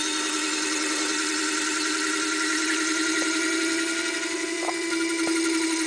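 Small N20 gear motor whining steadily as it drives the screw mechanism that moves a model excavator's arm and bucket. It starts abruptly just after the start and keeps running.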